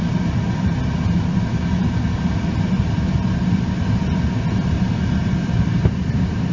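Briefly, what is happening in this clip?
5.9-litre Cummins turbo-diesel straight-six idling, heard from inside the Dodge Ram 3500's cab.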